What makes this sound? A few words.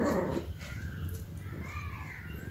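cat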